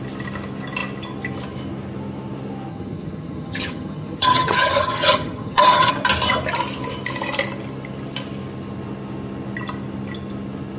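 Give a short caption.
A pot of chickpeas boiling, a steady low bubbling rush with a few small ticks.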